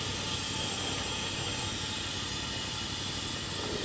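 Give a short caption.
Loaded freight train boxcars rolling steadily past close by: a continuous rumble and hiss of steel wheels on the rails.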